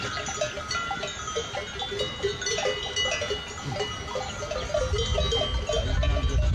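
Many small bells on a grazing goat herd clanking and tinkling irregularly.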